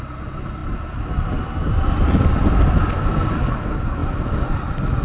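Motorcycle riding in town traffic: the engine running with wind rushing over the microphone, growing louder about one and a half seconds in.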